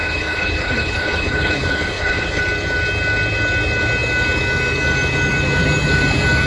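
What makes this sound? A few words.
passenger train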